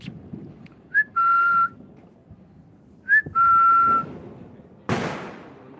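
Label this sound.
whistle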